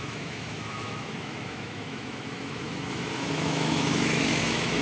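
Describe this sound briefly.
Highway traffic: diesel trucks and motorcycles passing close by, engines running.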